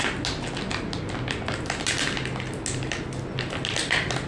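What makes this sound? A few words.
chip packet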